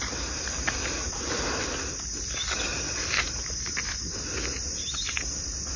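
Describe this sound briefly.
Steady chorus of insects, a continuous high-pitched hum, with faint scattered ticks and scuffs.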